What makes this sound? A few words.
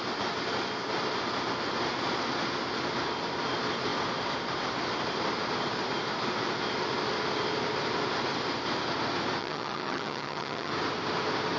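engine room machinery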